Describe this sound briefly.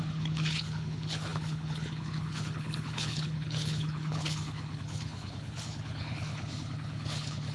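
An engine running steadily in the background at an even pitch, with leaves and branches brushing and rustling close by now and then.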